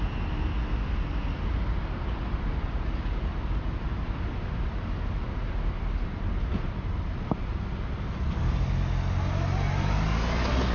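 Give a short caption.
Road traffic on a city street: steady engine and tyre noise.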